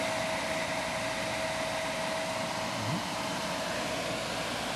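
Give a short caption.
Centrifugal fan driven by an electric motor through a classic V-belt, running steadily at about 3,500 rpm: an even rush of air with a constant whine.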